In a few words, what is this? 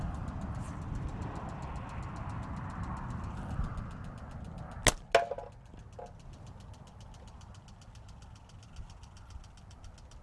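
slingshot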